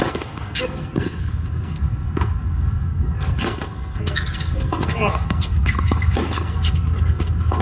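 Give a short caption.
Tennis rackets striking the ball and the ball bouncing on a hard court: a series of sharp knocks at irregular intervals through two points of play.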